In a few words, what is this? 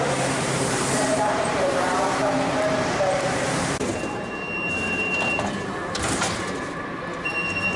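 faregate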